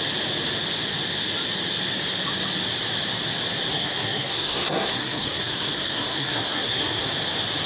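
Steady high-pitched insect chirring over a constant hiss, with one short sharp click a little past halfway.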